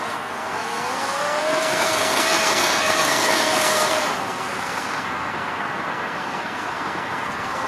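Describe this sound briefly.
Proboat Shockwave 26 RC speedboat's 3300kv brushless electric motor whining, its pitch rising and falling with the throttle, over the hiss of water from the hull.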